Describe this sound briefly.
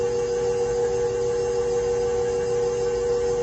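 Electric stand mixer running at a steady speed, its motor giving an even hum as the paddle beats cream cheese batter.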